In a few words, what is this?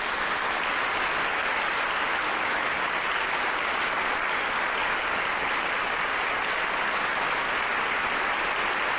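applause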